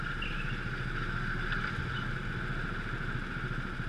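Go-kart engines running at low speed, a steady drone as the karts crawl along nose to tail in a queue.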